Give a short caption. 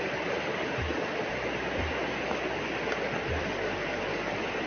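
Mountain river rushing steadily over rocks and small rapids, with occasional low thumps.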